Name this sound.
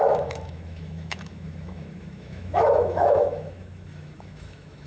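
dog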